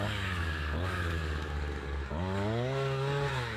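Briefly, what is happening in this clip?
Small engine of a pole pruner idling.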